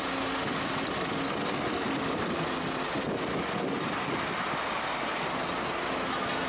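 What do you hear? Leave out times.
Rubbish truck working, its engine and machinery giving a steady hum that rises and falls a little.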